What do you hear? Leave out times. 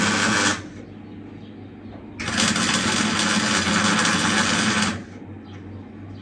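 Electric arc welding on steel.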